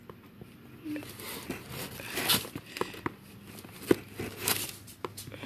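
Scissors cutting through the edge of a cardboard shipping box: an irregular run of small snips and crunches, with one louder snap a little after four seconds.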